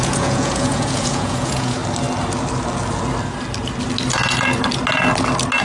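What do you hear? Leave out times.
Kitchen sounds: a steady low hum with a faint hiss.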